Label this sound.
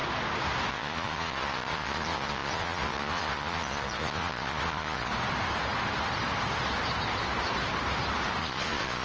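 ambient noise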